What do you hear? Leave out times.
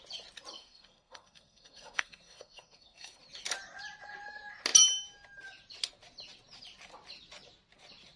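Light clicks and rattles of a new motorcycle carburetor being handled and fitted onto the engine.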